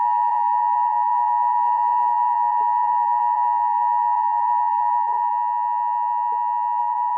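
Emergency Alert System two-tone attention signal (853 Hz and 960 Hz sounded together): one steady, loud tone held for about eight seconds that cuts off sharply. It is the alert tone sent by an EAS encoder to announce the warning message that follows.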